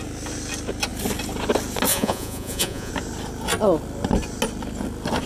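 Metal clinks and knocks as a steel support rod is fitted into its bracket under a popup camper's pulled-out bed, the loudest knock about four seconds in. A portable generator runs underneath as a steady hum.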